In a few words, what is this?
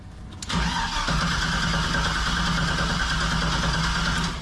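engine starter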